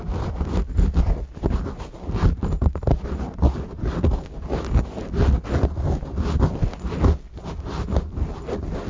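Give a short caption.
Cotton swab rubbing and scratching directly on a microphone's perforated metal grille.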